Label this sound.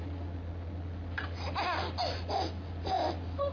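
baby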